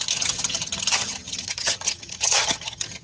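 Foil wrapper of a Panini Prizm baseball card pack crinkling in the hands, a dense run of short crackles. A low voice murmurs near the end.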